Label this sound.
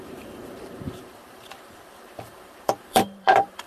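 snap setter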